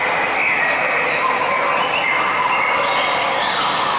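Steady forest ambience: an even hiss like insects, with a few faint short whistled calls over it.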